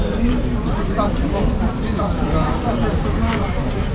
Maribor, Vodnikov Trg, market - cafe ambience
small cafe at the edge of the market, guests talking and busy market sounds
(SD702, DPA4060)
Maribor, Slovenia, 1 August 2012, ~11:00